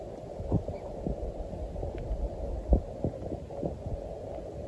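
A low wind rumble on the microphone, with a handful of soft, irregular thumps.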